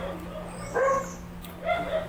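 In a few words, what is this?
dog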